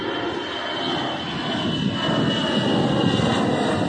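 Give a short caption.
Jet airliner climbing out just after takeoff.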